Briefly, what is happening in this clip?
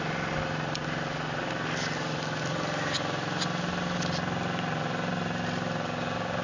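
A small boat motor running steadily at a constant pitch, driving a narrow wooden canal boat along, with a few faint sharp clicks.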